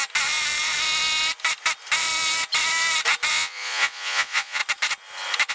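Pneumatic air chisel hammering at a lower control arm's ball-joint rivet, with the metal ringing. Two long runs of hammering give way, after about three and a half seconds, to short stop-start bursts: the rivet is not giving way.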